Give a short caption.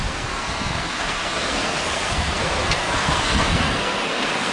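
A river running over rocks below a bridge.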